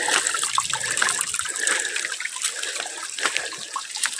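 Rainwater runoff, still flowing after heavy rain, trickling down over rock into a muddy pool, with irregular drips and small splashes scattered through it.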